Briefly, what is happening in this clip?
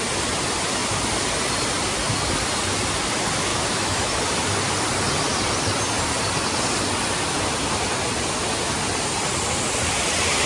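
Waterfall rushing steadily.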